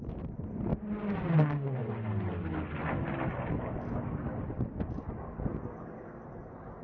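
Propeller-driven race plane flying past at speed. Its engine note comes in a second or so in, peaks, then falls steadily in pitch as it goes away.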